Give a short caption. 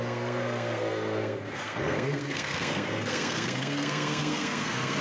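Demolition derby pickup trucks' engines revving hard, their pitch rising and falling again and again as they accelerate around the dirt arena. Several sharp bangs of the trucks colliding cut in along the way.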